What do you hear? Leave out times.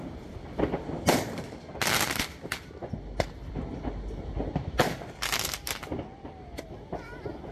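Fireworks going off.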